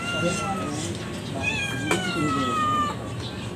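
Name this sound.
cat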